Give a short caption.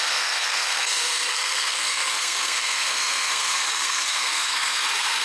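A steel chisel driven by a hammer into a wooden board, cutting out a curved notch: sharp taps in several groups, with one fast run of strikes.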